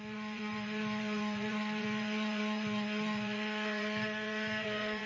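Power tool motor running steadily at one constant pitch, then cutting off abruptly near the end.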